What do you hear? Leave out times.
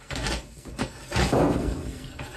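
Handling noise as aluminium foil flex dryer duct is worked into place behind a dryer: irregular knocks, bumps and rustles.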